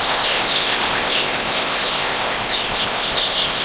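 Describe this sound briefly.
Steady rain falling.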